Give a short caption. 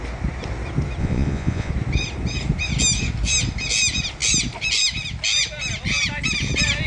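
Steady low rumble of wind and movement on a microphone carried by a rider on a mule herding calves through a dirt corral.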